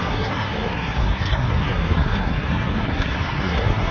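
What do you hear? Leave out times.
Steady wind rush on the microphone over a low rumble of a bicycle's tyres rolling on asphalt.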